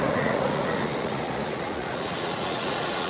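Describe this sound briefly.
Ocean surf breaking and washing up a beach: a steady rush of water that swells and eases in slow surges.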